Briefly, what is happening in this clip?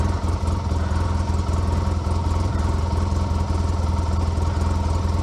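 A 2013 Polaris RZR 800 LE's twin-cylinder engine idling steadily, heard from the driver's seat.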